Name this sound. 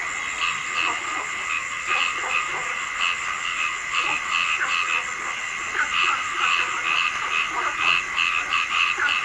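frogs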